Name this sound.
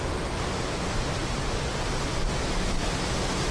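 kingfisher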